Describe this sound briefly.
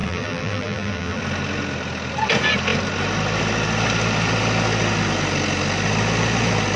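Diesel engine of a Tata TH86 backhoe loader working under load while its front bucket pushes gravel.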